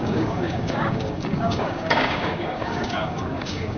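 Steady outdoor street noise with faint, distant voices and a couple of sharp knocks, one about two seconds in and one near the end.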